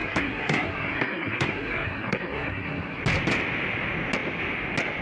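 Fireworks display: aerial shells bursting in an irregular series of about ten sharp bangs, over steady background noise.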